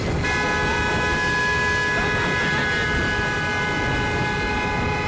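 Vehicle horns held down over the running engines of a convoy of motorcycles and cars; a long, steady multi-tone horn starts about half a second in and keeps sounding, with shouting voices mixed in.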